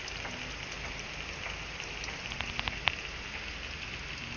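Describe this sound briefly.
Water dripping and trickling from a wet rock overhang, many drops splashing onto wet rock and moss in a steady patter, with a few sharper single drips.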